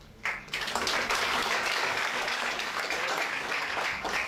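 Audience and panel applauding, starting suddenly about half a second in after a speaker finishes her talk.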